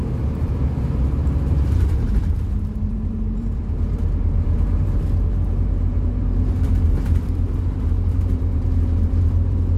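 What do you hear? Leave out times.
Scania engine of an Alexander Dennis Enviro400 double-decker bus running under way, heard from inside the passenger saloon as a steady low rumble with road noise.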